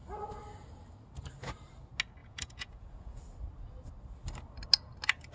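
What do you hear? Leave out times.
Small metal hardware clicking and clinking as handlebar clamp bolts and parts are handled and fitted at the fork top clamp of a 49cc pit bike.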